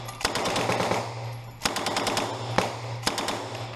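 Uzi 9 mm submachine gun firing on full auto in three short bursts of rapid shots, echoing in an indoor range booth.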